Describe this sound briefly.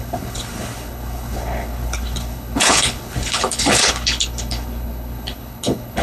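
Handling noises: a few short scrapes and rustles with small clicks.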